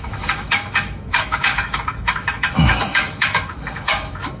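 Irregular light metallic clicks and taps as a bolt is worked by hand into the transmission's bell housing bolt hole, its threads not lining up.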